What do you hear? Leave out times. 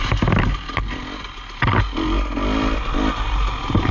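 Dirt bike engine revving up and down repeatedly as it is ridden, with clatter and several sharp knocks.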